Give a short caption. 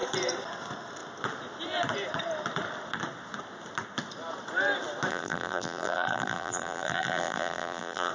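Basketballs bouncing again and again on a court during a team practice, with voices calling out over the dribbling.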